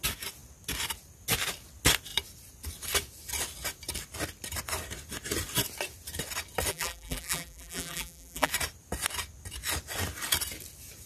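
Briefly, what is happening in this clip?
A long-handled metal digging blade stabbing and scraping into dry, crumbly soil in quick, irregular strokes.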